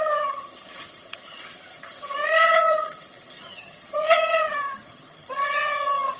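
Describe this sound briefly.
A person imitating a cat's meow to call a cat.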